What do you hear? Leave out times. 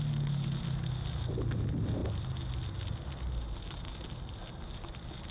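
Steady wind rushing over the microphone of a moving mountain bike.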